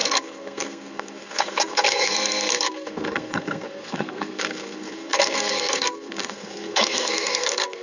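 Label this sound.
sewing machine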